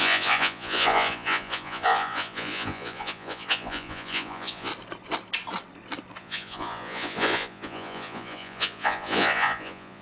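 A spoon clinking and scraping against a frying pan as shrimp fried rice is scooped up, in many short sharp strokes, with close-miked chewing between them.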